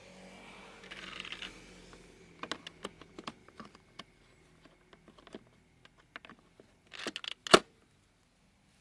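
Plastic side discharge chute being fitted to a lawn mower deck: a run of sharp clicks and rattles, then one loud snap about seven and a half seconds in as it latches into place.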